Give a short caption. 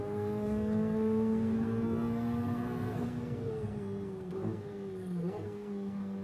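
Ferrari 488 Challenge Evo's twin-turbo V8 race engine heard from inside the cockpit while lapping at speed. The engine note climbs steadily under acceleration and drops abruptly at each gearshift, many times over.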